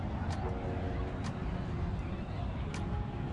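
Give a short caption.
Busy outdoor crowd ambience: many people's voices chattering at a distance over a steady low rumble.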